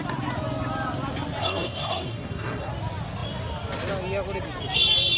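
Busy street ambience: people talking over a steady low rumble of traffic, with a short high-pitched tone near the end.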